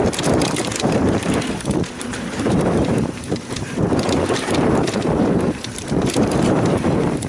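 Mountain bike riding down a rough dirt trail: rolling tyre noise with many sharp clicks and rattles from the chain and frame over bumps, and wind on the microphone.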